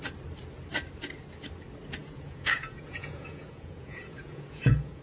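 Small metal clicks and handling noises from a Zippo lighter's case and chrome insert as the insert is worked out of the case, with one sharp click near three seconds in and a heavier knock just before the end.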